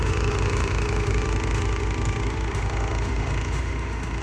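Snow blower's engine running steadily while it is pushed through snow.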